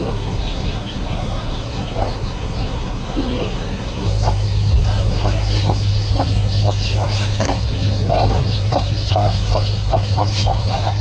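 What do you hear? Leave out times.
Domestic hens clucking with a flock of chicks peeping rapidly and continuously over them.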